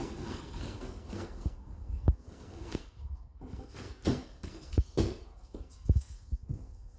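Large cardboard shipping boxes being handled: a scraping rustle at first, then a few sharp knocks and thuds on the cardboard.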